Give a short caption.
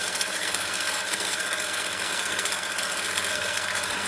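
Benchtop milling machine face-milling a steel offcut: a steady machining noise of the spinning cutter and spindle motor.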